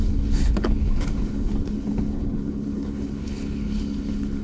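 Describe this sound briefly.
Wind rumbling on the microphone over a steady low hum.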